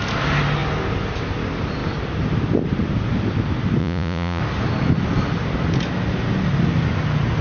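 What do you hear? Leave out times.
Steady urban road traffic noise.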